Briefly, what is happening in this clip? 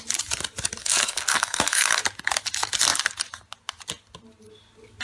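Foil booster-pack wrapper being torn open and crinkled by hand.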